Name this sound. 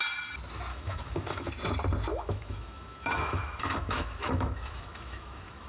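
metal clinking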